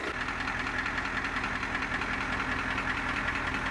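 Ford OBS truck's 7.3-litre Powerstroke turbo-diesel V8 idling steadily.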